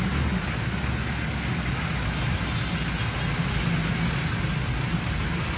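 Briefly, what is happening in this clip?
Steady low engine rumble of a road vehicle heard from inside it, with an even hiss of traffic and water over it.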